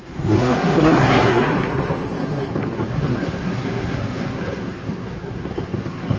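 Mercedes-Benz C63 AMG's naturally aspirated 6.2-litre V8 rising in a burst of revs about half a second in, then running steadily at low speed inside an enclosed underground car park.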